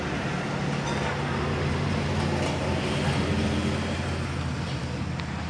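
Low, steady hum of a motor vehicle's engine running, which fades away near the end.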